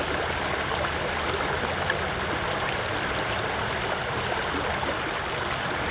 Cedar Creek Park, Parkway Boulevard, Allentown, PA, USA - Stream
A flowing stream through a park just outside of campus. This stream is a great place to sit and reflect, and this sound bite hopefully carries that calming atmosphere to you.